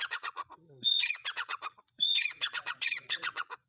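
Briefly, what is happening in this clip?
Grey francolin calling: four loud phrases in quick succession, each opening with a short high whistle and running into a rapid series of repeated notes.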